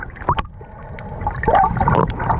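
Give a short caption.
Water splashing and gurgling as a person gets into the sea and moves through it.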